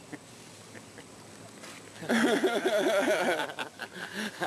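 A person's voice close to the microphone: a loud burst of vocal sound with its pitch wavering up and down, starting a little after two seconds in and lasting about a second and a half, followed by quieter voice sounds.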